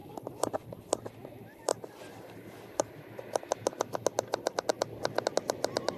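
Kitchen knife chopping a cucumber finely: a few scattered cuts, then from about halfway a fast, even run of about seven chops a second.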